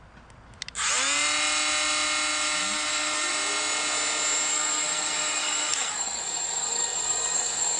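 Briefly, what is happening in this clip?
Bosch 12V cordless angle grinder running.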